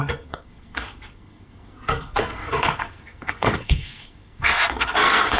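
Soft plastic sand-eel lures being pulled out of their plastic packaging: scattered small clicks and rustles, with a longer rustle near the end.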